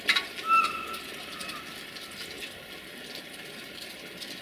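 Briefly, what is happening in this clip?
Two blasts of the whistle on a 060-DA (LDE2100) diesel locomotive, each a single high steady tone.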